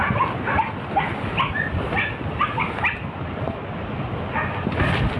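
Hunting dogs giving quick, high-pitched yelps, several a second, easing off about halfway through and starting again near the end: the pack giving tongue while searching the brush for wild boar.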